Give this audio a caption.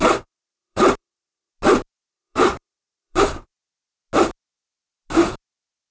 Sound effects > Objects / House appliances
SWSH-Blue Snowball Microphone, CU Swishes, Simulated Using Nails On Plastic Tray 02 Nicholas Judy TDC
Swishes. Simulated using fingernails scratching a plastic tray.